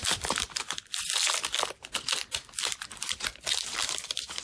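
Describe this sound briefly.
Foil wrapper of a hockey trading-card pack crinkling and tearing as it is opened by hand.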